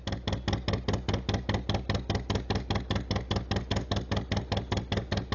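Narrowboat diesel engine chugging at slow revs, a steady, even beat of several thumps a second over a low hum.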